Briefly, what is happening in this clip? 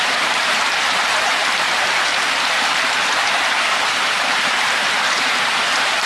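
Steady rain-like hiss, even throughout.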